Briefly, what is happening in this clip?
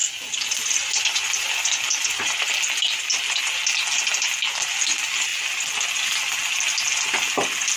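Cutlets frying in hot oil in a steel kadai. A few faint ticks.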